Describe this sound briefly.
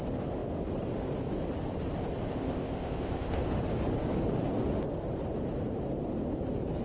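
Husqvarna supermoto ridden at speed, its engine note under heavy wind rumble on a helmet-mounted microphone.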